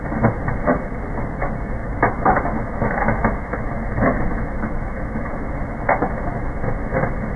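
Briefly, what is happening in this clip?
Wood fire in a fireplace crackling.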